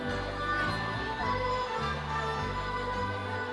Temple ceremony, The president of Taiwan participated in the temple ceremony
Taichung City, Taiwan